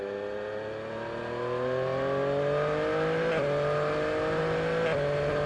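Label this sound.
motorcycle engine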